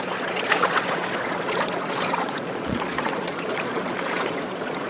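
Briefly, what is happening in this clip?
Lake water lapping and splashing around a kayak and a swimmer.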